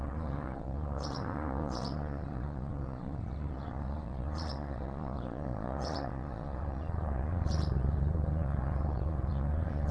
Alsace Corré, Réunion - 20171123 0603-0612 arrivée des hélicos de tourisme CILAOS
20171123_0603-0612 arrivée des hélicos de tourisme CILAOS
Mais là c'est le ballet d'ouverture pour le réveil.
La Réunion, France, 23 November 2017